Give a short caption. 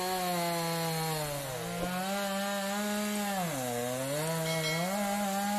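Powertex petrol chainsaw cutting into a solid block of wood.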